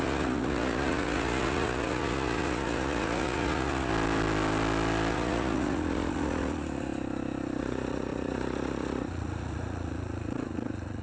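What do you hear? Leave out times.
Arctic Cat 500 four-wheeler's engine running hard under throttle, its pitch rising and dipping as the throttle is worked.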